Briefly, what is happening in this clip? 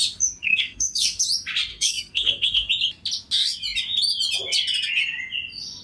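Oriental magpie-robin singing loudly and without a break: a fast, varied run of high whistled phrases, trills and sharp clicking notes.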